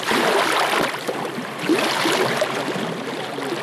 Lithuania - Lagoon Coast
Recordist: Raimonda Diskaitė
Description: At the start of the north pier, on the coast of the lagoon. Waves crashing, duck sounds and people talking in the distance. Recorded with ZOOM H2N Handy Recorder.
Nida, Lithuania